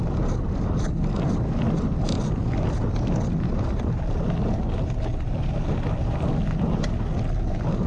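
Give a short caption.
Wind buffeting the camera microphone over the rumble of a Calibre Bossnut mountain bike's tyres rolling fast on a gravel and dirt trail, with many small clicks and rattles from the bike and loose stones.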